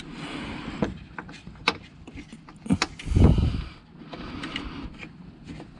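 Scattered clicks and knocks of hands working among the plastic headlight and fender parts, with a louder dull thump about three seconds in.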